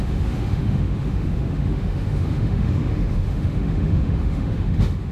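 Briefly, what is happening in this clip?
Airbus A320 cabin noise while taxiing: the IAE V2500 engines running at idle over a steady low rumble of the airframe and wheels.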